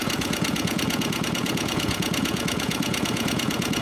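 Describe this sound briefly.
1948 Clinton 702-ABR6 single-cylinder small engine running steadily, with a rapid, even string of firing beats.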